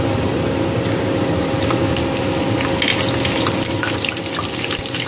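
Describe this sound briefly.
Curry leaves sizzling and crackling in hot oil in a small pan as a tempering.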